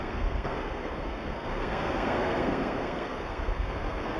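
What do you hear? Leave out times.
Recorded ocean surf: waves rolling in and washing back in slow, uneven swells of noise.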